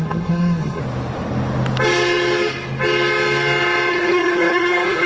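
Hummer H2 with its engine running low and steady, then its horn sounds twice: a short blast about two seconds in and a longer one from about three seconds on.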